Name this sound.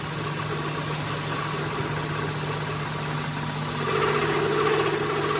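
lathe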